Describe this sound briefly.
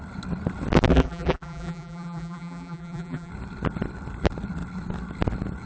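Riding noise picked up by a bicycle-mounted bullet camera: steady wind on the microphone and rumble of the tyres on the road.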